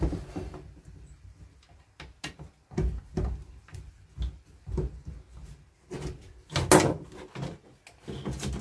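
Irregular clunks and knocks of hands and a metal tool working on a chainsaw's plastic-and-metal body, the loudest about six and a half seconds in.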